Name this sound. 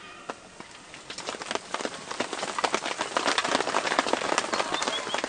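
crackling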